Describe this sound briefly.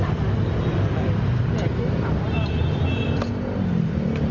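Steady street traffic noise, a constant low engine rumble, with people talking in the background and a couple of sharp clicks.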